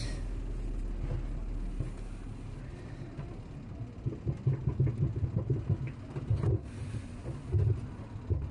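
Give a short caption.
Plastic washing-machine agitator parts being handled and fitted in the tub: irregular knocks and clatter over a low rumble.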